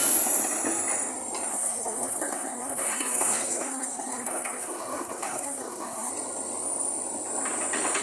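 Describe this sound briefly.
Komatsu PC200 hydraulic excavator running and moving on its steel crawler tracks: diesel engine and hydraulics working steadily, with track links clanking and squealing.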